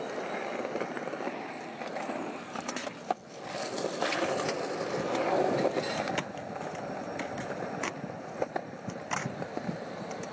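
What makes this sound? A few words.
skateboard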